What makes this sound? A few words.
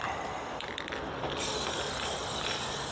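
spray can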